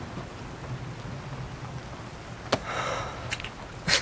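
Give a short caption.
Steady ambient hiss over a low hum that fades away.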